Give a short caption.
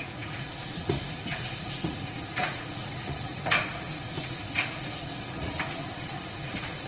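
Miele PT 5136 tumble dryer running: a steady hum of the motor and drum, with irregular clicks and knocks from laundry tumbling inside.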